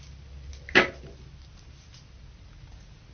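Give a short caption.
Scissors snipping through the black net of a mesh stress ball.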